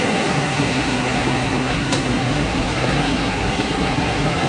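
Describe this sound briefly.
Machinery running with a steady hum of several held tones over a low rumble, the rumble growing deeper for much of the time.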